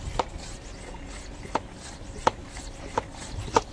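Hand-pump pressure sprayer being pumped up to build air pressure in its tank, with five short plastic clicks from the pump strokes.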